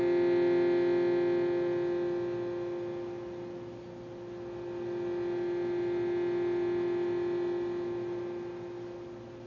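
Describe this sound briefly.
Tibetan singing bowl sung by rubbing around its rim.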